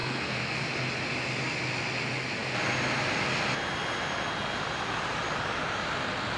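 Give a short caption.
Twin turboprop engines of a De Havilland Canada Dash 8-200 running steadily at taxi power.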